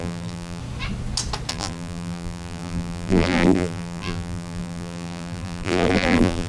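Pet rabbit growling in two short bursts, about three seconds in and again about five and a half seconds in, while it fights a feather duster: angry, aggressive growls at the duster. A few light clicks come around a second in.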